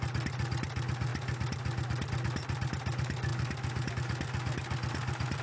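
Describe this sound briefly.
A historic stationary engine running steadily at an even speed, with a fast, regular beat of firing strokes.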